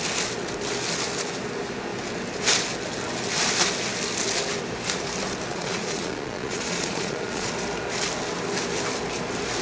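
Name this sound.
plastic wrap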